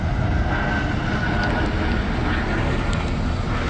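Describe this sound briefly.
Steady low rumble of outdoor traffic noise, with no distinct events standing out.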